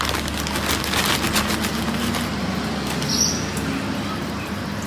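Clear plastic zip-lock bag crinkling and rustling as hands open it and pull plants out. The crackle is busiest in the first couple of seconds, over a steady low hum.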